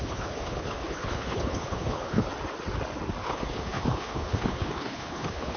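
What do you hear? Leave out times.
Wind blowing across the microphone: a steady rushing noise that swells and dips unevenly.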